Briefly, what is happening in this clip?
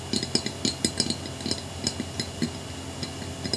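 Long fingernails tapping and clicking on a small square glass mirror in irregular flurries of light taps.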